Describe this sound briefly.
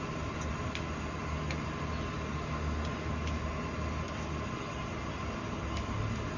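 Portable canister gas stove burning with a steady hiss under a pan, while a spoon scrapes and clicks against the pan as the curry is stirred; a low rumble runs underneath.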